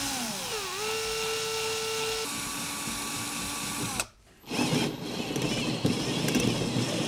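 Cordless drill driving a hole saw into a car door panel. The motor whine dips in pitch about half a second in and then holds. It stops briefly just after three and a half seconds in, then starts again as a rougher grinding cut.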